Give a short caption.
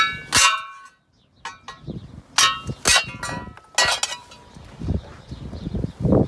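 Claw hammer striking a steel punch through a thin stainless steel sheet laid on a wooden plank to punch screw holes: about five sharp metallic clangs with a short ring, in pairs, with a few lighter taps between.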